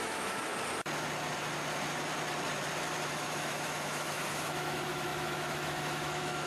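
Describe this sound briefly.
Large engine-driven wood chipper running, its engine belt-driving the cutter: a loud, steady drone with several steady whining tones that shift a few times.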